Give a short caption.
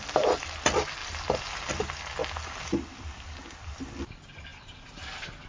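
Chopped ingredients sizzling in hot oil in a steel wok while a metal spatula stirs, scraping and clicking against the pan in quick, irregular strokes.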